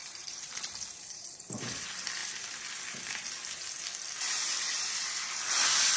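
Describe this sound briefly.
Beef roast searing in hot oil in a cast iron skillet.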